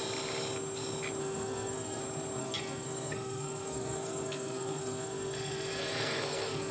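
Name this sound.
wood lathe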